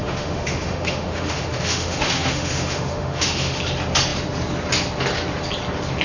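Close-miked chewing and mouth sounds from eating a battered onion ring dipped in ranch: irregular wet clicks and soft crunches over a faint steady hum.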